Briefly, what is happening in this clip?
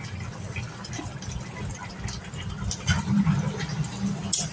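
Thin fish curry simmering in a kadai with soft bubbling, and a few light taps of a spatula against the pan as it is stirred.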